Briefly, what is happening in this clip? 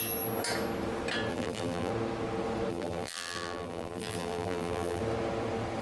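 Steel bolts, nuts and the bench's mild-steel plates clinking and knocking as a bolt is pushed through aligned holes and a nut is started by hand. There are a handful of scattered clinks.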